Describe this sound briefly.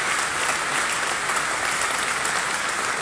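Audience applauding, many hands clapping in a dense, steady patter.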